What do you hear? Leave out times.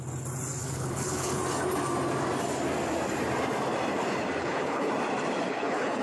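V/Line passenger train passing at close range.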